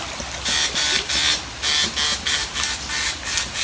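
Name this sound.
electrofishing shocker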